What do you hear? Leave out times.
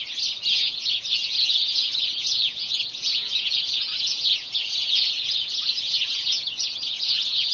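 A flock of house sparrows chirping, with many overlapping chirps in a dense, unbroken chatter.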